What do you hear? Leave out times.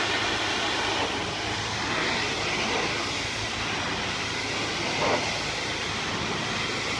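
Pressure washer running: the steady hiss of its high-pressure water jet spraying against a house's gutter, window and brick wall, over a low, even machine hum.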